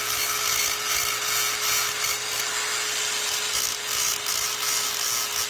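DeWalt angle grinder running at full speed, its abrasive disc grinding rust off the steel ends of a brake pad's backing plate, so the pad can slide freely in the caliper bracket guides. A steady motor whine under harsh grinding noise, starting to wind down right at the end.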